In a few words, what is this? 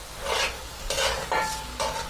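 spoon stirring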